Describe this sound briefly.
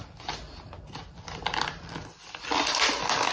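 Paper gift bag and wrapping paper crinkling and rustling as a small child's hands dig into the bag and tug at a wrapped present.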